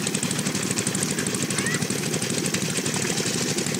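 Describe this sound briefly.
A small engine running steadily with a rapid, even chugging.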